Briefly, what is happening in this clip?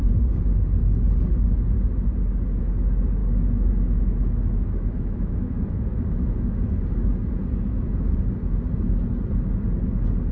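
Steady low rumble of a car driving in traffic, heard from inside the cabin: engine and tyre noise on the road.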